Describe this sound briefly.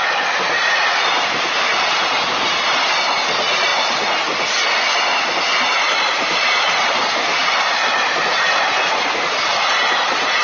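A JR Freight container train passing close by at a level crossing: the wagons' steel wheels clatter rhythmically over the rail joints with a wavering high wheel squeal.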